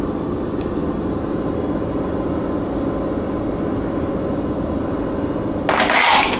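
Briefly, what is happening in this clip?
Steady low kitchen room hum.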